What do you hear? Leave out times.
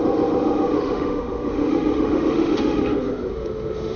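Engine sound of a 1/14-scale RC Volvo A40G articulated dump truck, a steady drone that swells and drops back in several long stretches as it is driven.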